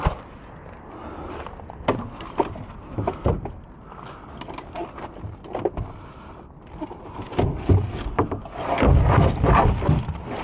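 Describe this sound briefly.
Wood debris and junk being handled and carried: scattered knocks and clatter of wooden pieces.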